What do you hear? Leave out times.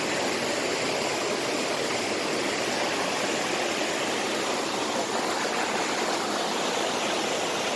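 Mountain stream rushing steadily over boulders and small cascades.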